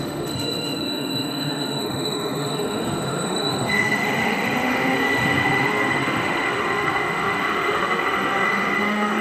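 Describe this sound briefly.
Electric multiple unit pulling away and accelerating.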